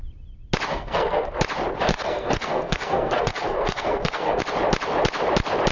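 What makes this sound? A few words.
pistol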